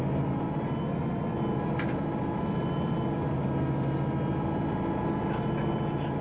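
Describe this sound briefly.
A Solaris Urbino 12 III city bus heard from inside the cabin. Its DAF PR183 S1 diesel and ZF 6HP-504 six-speed automatic gearbox run under way, and the uploader calls the gearbox wrecked.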